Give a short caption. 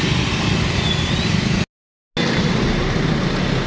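Car and motorcycle engines running in a slow, crawling traffic jam, a steady hum under a constant noise haze.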